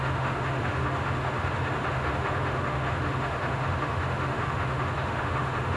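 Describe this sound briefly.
A whelping boxer bitch panting rapidly and steadily through labour, over a steady low hum.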